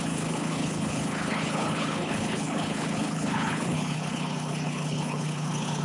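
Small gasoline engine of a Timberwolf log splitter running steadily, driving the hydraulic pump while the splitter's cylinder is cycled and timed. The engine note dips slightly about three and a half seconds in.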